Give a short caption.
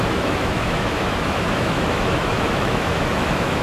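A large waterfall's water falling and crashing without a break: a steady, dense rush, heaviest in the low range.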